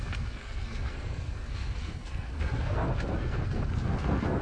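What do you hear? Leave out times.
Wind buffeting a GoPro's microphone as a mountain bike rolls down dirt singletrack: a steady low rumble, with a light rattle of tyres and bike over the trail.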